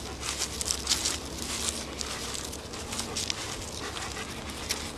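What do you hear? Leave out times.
Black German Shepherd panting, a run of quick breaths.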